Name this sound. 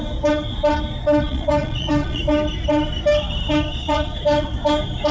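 horn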